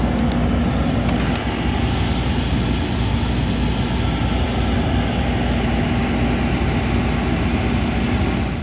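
Air conditioner in a pickup sleeper running with its compressor on: a steady rush of fan air over a low hum. Near the end it cuts off abruptly, leaving a quieter steady motor hum.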